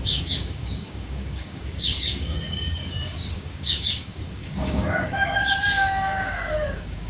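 A rooster crows once, a call of about two seconds that drops in pitch at its end, over faint clicks and rustles of stranded wire being handled.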